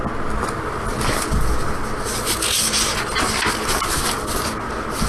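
Paper rustling as the pages of a small handmade booklet are handled and turned, with a few sharper crinkles.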